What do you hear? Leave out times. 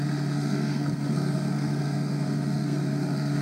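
Road noise inside a car cruising at steady motorway speed: a constant low drone with tyre and wind noise, swelling briefly a few times.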